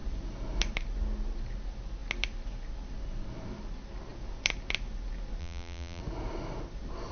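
Three pairs of short, sharp little clicks, spaced a second or two apart, against quiet room tone.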